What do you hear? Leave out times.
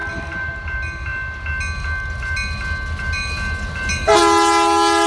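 Canadian National diesel locomotive's air horn sounding as the train approaches.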